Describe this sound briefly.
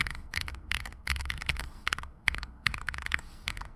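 Typing on a Space65 R3 mechanical keyboard with an FR4 plate, plate and case foam, lubed Divinikey Saru tactile switches and GMK keycaps: a rapid stream of keystroke clacks.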